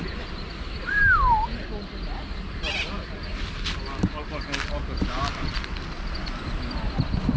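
A bird gives one clear whistled note that slides down in pitch about a second in, over a faint steady outdoor background, with a few fainter short calls later.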